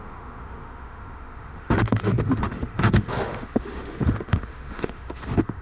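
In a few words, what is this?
knocks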